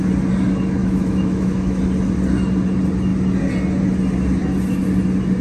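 A motor running steadily: a low hum that holds one pitch over a rumble.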